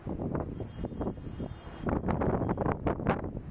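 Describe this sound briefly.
Wind buffeting a microphone: a low rumble that rises and falls in irregular gusts.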